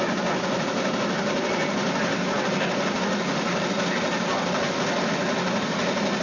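Lima Shay geared steam locomotive No. 6 working under load close by: a loud, steady mix of exhaust and running-gear clatter that does not let up.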